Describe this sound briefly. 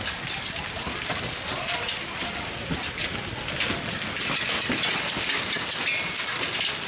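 Hailstones and rain pelting hard surfaces in a hailstorm: a dense patter crowded with sharp individual clicks of ice striking.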